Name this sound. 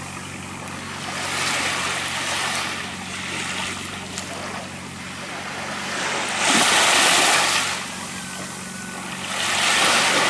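ocean waves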